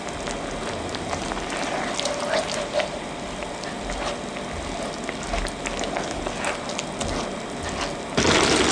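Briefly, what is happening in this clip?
Rice and shiitake mushrooms simmering in saffron water in a cast iron skillet, stirred with a spatula, with scattered small clicks and splashes of liquid.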